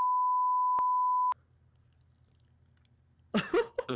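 A loud, steady one-pitch censor bleep, broken by a few clicks, covering a spoken answer and cutting off suddenly about one and a half seconds in. A low hum follows, and then loud laughter breaks in near the end.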